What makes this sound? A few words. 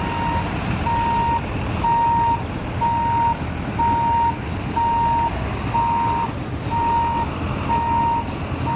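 reversing alarm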